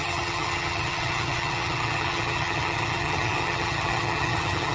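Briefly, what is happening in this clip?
Tractor engine working steadily under load while pulling a 9-foot PDC super seeder through tilled soil, a constant drone that grows slowly louder as the tractor comes closer.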